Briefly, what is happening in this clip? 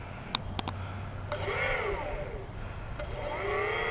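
Electric motor and propeller of a ParkZone P-47 RC model plane whining through a takeoff run and climb-out. After a short blip.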